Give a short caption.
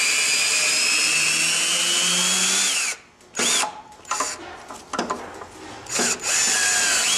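Cordless drill whining steadily as it spins a cutting tool in the servo bore of a Ford 5R55-series transmission case.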